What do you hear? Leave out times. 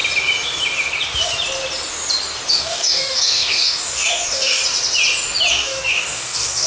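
Several songbirds singing over one another in a spring chorus of high, twittering phrases.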